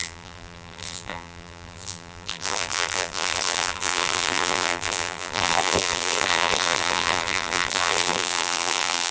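Paper sheets and parts packaging rustling and crinkling as small kit pieces are handled. It starts about two and a half seconds in and gets busier, with a few sharp clatters.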